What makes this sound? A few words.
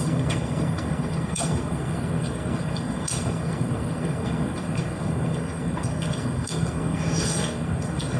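chopsticks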